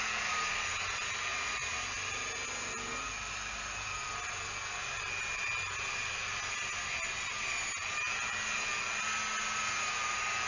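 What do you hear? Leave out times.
Corded electric rotary polisher running with a buffing pad on a freshly spray-painted steel car fender, buffing out the sanded paint. The motor gives a steady whine that wavers slightly in pitch.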